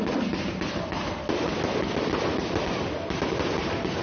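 A string of firecrackers going off continuously: a dense, rapid crackle of bangs with no break.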